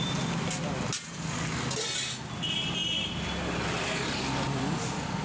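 Roadside traffic noise with a steady low engine hum. There are two sharp knocks about a second in and a brief high-pitched tone near the middle.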